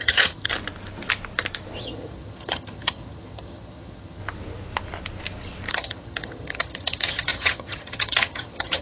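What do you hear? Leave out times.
Crinkling and crackling of a Pokémon booster pack's foil wrapper being handled, in irregular clusters with short pauses.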